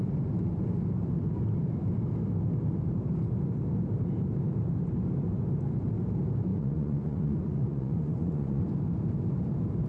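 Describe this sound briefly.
Airbus A330-200 cabin noise on final approach with flaps extended: engines and airflow in a steady, deep rumble that stays even throughout.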